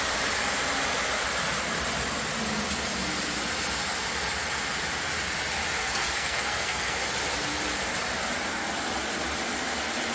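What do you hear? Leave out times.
Model trains running on a layout.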